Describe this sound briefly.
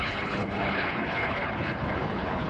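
Wizz Air Airbus A320-family jet airliner taking off and climbing out under takeoff thrust.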